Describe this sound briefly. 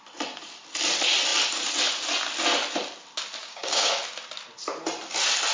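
Broken windshield glass crunching and clinking in irregular bursts as pieces are broken out.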